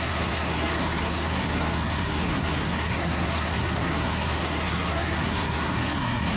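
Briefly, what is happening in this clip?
Fire truck's diesel engine running steadily at close range, driving the pump that feeds the hoses, with water spraying and splashing on the wet pavement.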